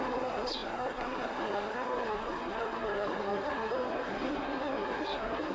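Electric hoist on an overhead gantry running with a steady hum as it carries a boat hanging in lifting straps. A few short, high squeaks sound over it.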